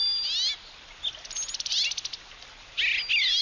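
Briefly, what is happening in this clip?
A flock of European starlings and red-winged blackbirds chattering: repeated bursts of rapid high chirps, clicks and short whistles.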